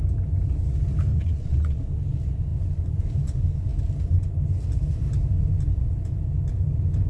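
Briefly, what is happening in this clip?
Steady low rumble of a car driving slowly, heard from inside the cabin: engine and road noise with no sudden changes.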